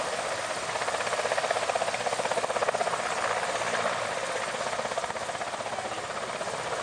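Mil Mi-17 helicopters hovering close by: a fast, steady chop of the main rotor blades over the whine of the turboshaft engines, loudest about one and a half to two and a half seconds in.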